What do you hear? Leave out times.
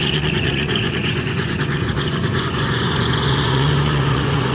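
Semi truck's diesel engine running hard under heavy load as it drags a pulling sled, getting louder as it comes closer.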